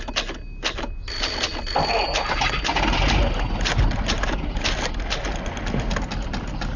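A table telephone's electric bell rings briefly about one and a half seconds in, over a run of rapid mechanical clicking and clattering from old household machines.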